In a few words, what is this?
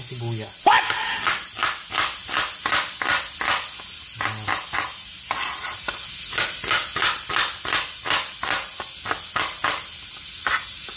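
knife chopping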